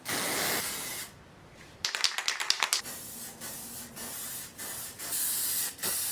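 Montana 94 aerosol spray paint hissing from the can in several short bursts, with brief stops between them and a quick run of clicks about a third of the way through.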